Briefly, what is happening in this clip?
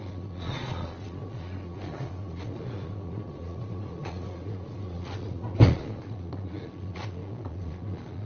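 Hands kneading a lump of steamed rice-cake dough on a countertop: soft rubbing and pressing.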